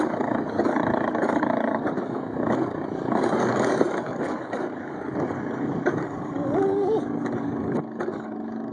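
Alpine coaster sled running along its tubular steel rail: a steady rolling rattle of the wheels on the track.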